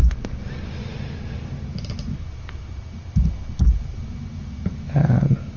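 Computer mouse clicking: a sharp click just after the start and a louder one about three and a half seconds in, with a few faint quick ticks between.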